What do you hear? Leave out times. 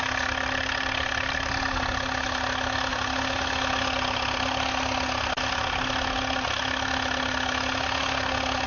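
Vintage tractor engine running steadily while pulling a plough through the soil.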